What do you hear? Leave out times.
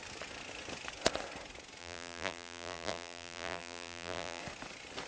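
Bicycle walked on foot through deep mud: irregular clicks and knocks from the bike and the rider's steps, over a steady hiss.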